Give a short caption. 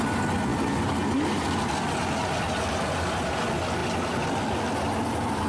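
Engine of a 1941 Willys pro street drag car idling loudly through its open side-exit exhaust pipes.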